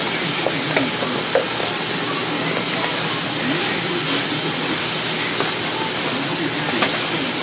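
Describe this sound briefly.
A steady hiss throughout, with a few light clicks and taps from a cardboard box being handled.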